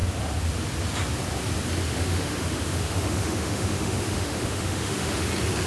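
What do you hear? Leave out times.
A pack of dirt-track modified race cars running slowly together on a parade lap, heard as a steady low engine drone without revving.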